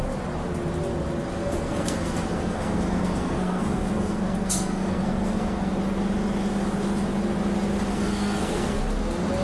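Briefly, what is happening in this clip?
Scania N230UD Enviro400 double-decker bus heard from inside the passenger saloon: its diesel engine and driveline run steadily under way, with a whine that rises and falls as the bus speeds up and eases off.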